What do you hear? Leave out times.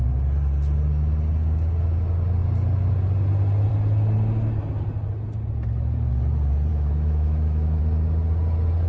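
Heavy truck's diesel engine heard from inside the cab, pulling under load. Its note climbs and drops back in steps as it changes gear.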